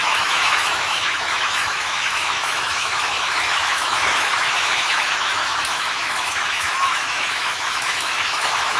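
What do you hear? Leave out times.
Heavy rain falling steadily: an even, unbroken hiss of raindrops.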